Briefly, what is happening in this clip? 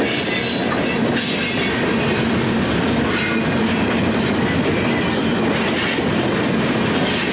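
Freight cars of a Norfolk Southern mixed freight train rolling past close by: a steady rumble of steel wheels on rail with clickety-clack over the rail joints.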